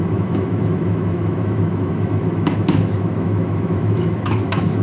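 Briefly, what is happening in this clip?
A spatula and cookware clinking and knocking against a stainless steel frying pan and a glass bowl: scattered sharp clinks.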